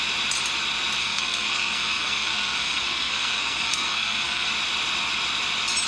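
A 1942 Cincinnati No. 2 tool and cutter grinder running with a steady whirr, the wheel not cutting. A few faint light clicks come through it.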